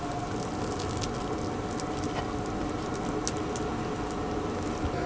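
A steady machine hum with a faint high whine runs throughout, with scattered light taps and squeaks as a fingertip touches and draws on the condensation-covered window glass.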